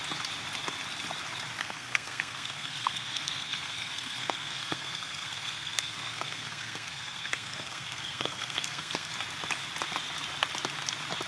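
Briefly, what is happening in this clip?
Steady rain with many drops ticking on the surfaces around, and a high-pitched drone that swells and fades throughout.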